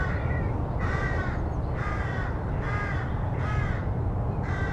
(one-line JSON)
{"title": "Monasterboice Cemetary and High Crosses, Co. Louth, Ireland - The Sunken Hum Broadcast 128 - Crows at Monasterboice High Crosses and Round Tower - 8 May 2013", "date": "2013-05-07 15:41:00", "description": "We stopped by to see the high crosses at Monasterboice. The crow babies were calling for food all around. I sat down inside the ruins of an old church to record them. Later, when I told my friend about it, she said I'd been sitting just next to her dad's grave.\nThis is the 128th Broadcast of The Sunken Hum, my sound diary for 2013.", "latitude": "53.79", "longitude": "-6.42", "altitude": "101", "timezone": "Europe/Dublin"}